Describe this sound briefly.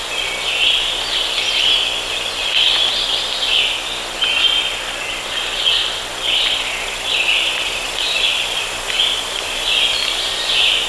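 Outdoor chorus of calling animals.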